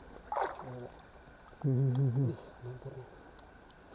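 Steady high-pitched chirring of night insects, crickets, with a man's voice murmuring briefly near the middle.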